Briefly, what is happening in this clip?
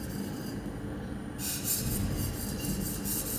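A steel plane iron is rubbed back and forth by hand on an oiled Norton Crystolon silicon-carbide oil stone, making a rhythmic gritty scraping with each stroke.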